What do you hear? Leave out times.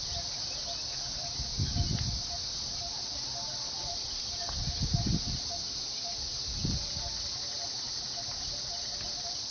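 Insects buzzing steadily in high-pitched chorus, with a faint repeated chirping call.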